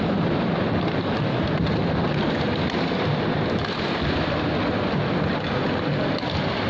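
Steady, even hubbub of a large indoor mall atrium around an ice rink: echoing hall ambience, with a few faint sharp knocks.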